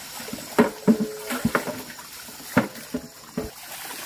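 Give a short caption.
Water pouring and splashing.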